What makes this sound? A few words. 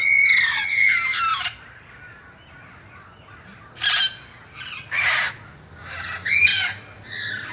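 parrot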